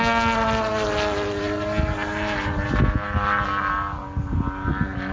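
Radio-controlled model plane's GP 88 gas engine and propeller running steadily in flight, its pitch easing down slightly over the first second or two; the JetCat turbine is not yet running. Gusts of wind thump on the microphone from about halfway through.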